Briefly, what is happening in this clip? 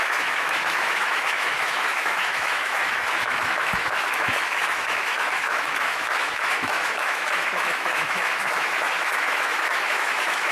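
A large seated audience applauding.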